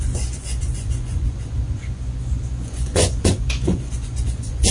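White block eraser rubbing pencil lines off paper. Faint at first, then a few short scratchy strokes from about three seconds in, with another near the end.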